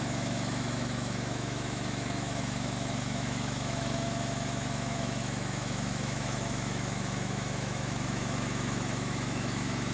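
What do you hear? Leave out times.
Gasoline engine of a TMG-PSM30 portable band sawmill running steadily at full speed while the band blade saws through a large log, with a hiss from the cut over the engine's hum.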